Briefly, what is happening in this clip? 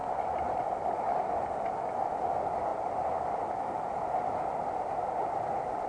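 River water running steadily over a stony bed, an even rushing sound.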